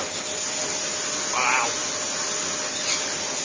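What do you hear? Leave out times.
Victor V9 vacuum cleaner running, sucking dust through its hose and nozzle: a steady rush of air over a constant high motor whine, with a few short knocks as the nozzle hits the plastic housing.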